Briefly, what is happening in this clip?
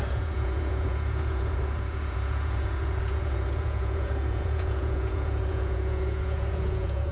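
Tandem-axle dump truck's diesel engine running steadily, with scattered clicks and knocks.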